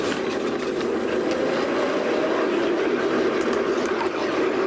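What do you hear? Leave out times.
5-inch gauge miniature locomotive running along its track, a steady drone of the loco and its wheels on the rails.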